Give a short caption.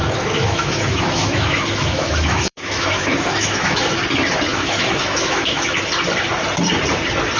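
Chicken cooking in spiced broth in an aluminium pot on the stove, the liquid bubbling steadily with small pops.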